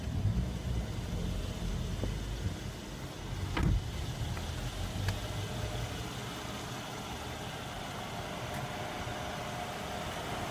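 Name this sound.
car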